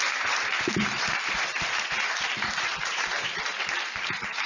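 Audience applauding, a dense, even patter of many hands clapping. There is one short, louder thump about a second in.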